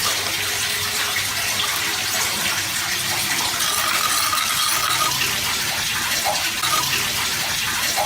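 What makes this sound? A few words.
spoon stirring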